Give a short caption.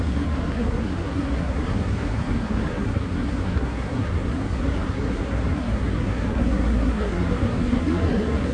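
Steady road traffic noise, a continuous low rumble with no distinct events.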